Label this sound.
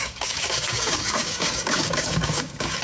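whisk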